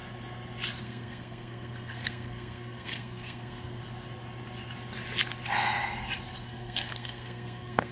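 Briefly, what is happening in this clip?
Crayon scribbling on a coloring-book page.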